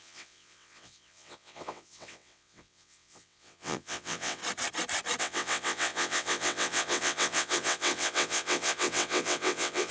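Bahco Laplander folding saw cutting a dry, weathered branch. After a few light knocks, fast, even back-and-forth strokes start about three and a half seconds in and stop abruptly near the end as the branch is cut through.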